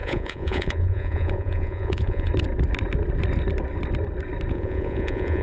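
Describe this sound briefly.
Rattling and rumbling of a bumpy ride over a rough sandy trail, picked up by a camera mounted on the ride.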